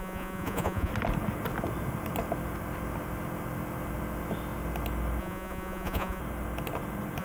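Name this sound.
computer keyboard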